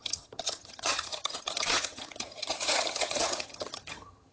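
Foil wrapper of a hockey card pack crinkling as it is torn open and worked off the cards by hand, a dense run of crackles that dies away about four seconds in.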